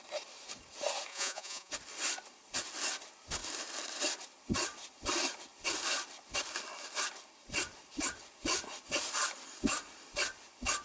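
Flax fibres being drawn through the steel pins of a flax hackle: a run of short, scratchy swishes, about two a second, as the strick is combed. This is hackling, the combing step in which the short tow catches in the pins and the long line fibres stay in the hand.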